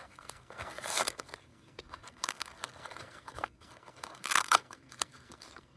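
Handling noise from a phone held in the hand: fingers and sleeve rubbing and scraping close to the microphone. It comes as a few irregular rustling bursts with scattered clicks.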